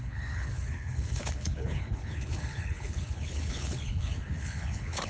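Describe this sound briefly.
Spade blade striking and scraping into wet soil several times, as an irrigation channel is cut open, with birds calling in the background.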